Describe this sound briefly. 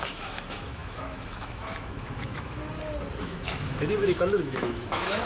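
A trowel scraping and squelching through wet red clay mud in a basin, with sharp scrapes of the blade against the bowl.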